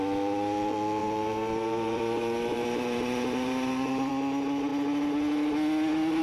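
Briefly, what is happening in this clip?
Simson moped's two-stroke single-cylinder engine under way, its pitch rising as it accelerates.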